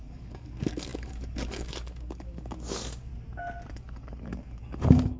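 Close rustling and crinkling handling noises, with a short beep about three and a half seconds in and a loud bump against the microphone near the end.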